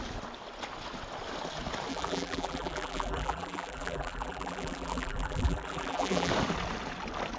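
A mountain river rushing over rocks: a steady hiss of running water, with uneven low rumbles underneath.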